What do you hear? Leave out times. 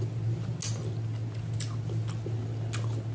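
Close-up wet chewing and mouth smacks of a person eating rice and catfish curry by hand, with sharp wet clicks scattered throughout, over a steady low hum.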